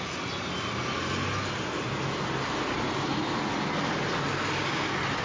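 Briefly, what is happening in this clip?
Steady road traffic: vehicle engines and tyre noise.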